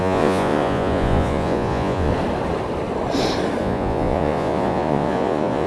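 Sea waves washing and breaking on the shore, with wind buffeting the microphone. The wash is loudest in the first half-second, and a short, sharper hiss comes about three and a half seconds in.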